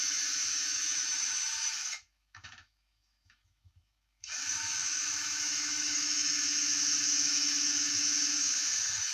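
Electric drill-driver with a 3 mm metal bit drilling through a thin plastic headlamp strap mount, giving a steady whine. The first run stops about two seconds in, followed by a few light clicks. A second run of about five seconds stops near the end.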